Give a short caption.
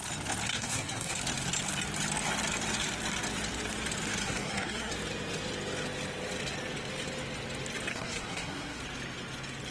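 A harness pony trotting on grass with a driving carriage.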